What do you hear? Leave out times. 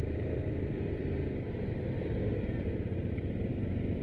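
Yamaha Grizzly 700 ATV's single-cylinder engine running at a steady trail-riding throttle, with small rises and dips in engine speed.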